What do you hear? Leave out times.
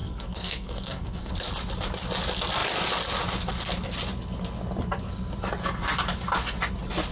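Handling noise from fetching a pack of plastic card top loaders: a busy run of clicks, taps and rustles.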